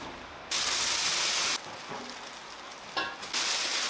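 Plastic bags rustling and crinkling in two bursts, a long one about a second in and a shorter one near the end.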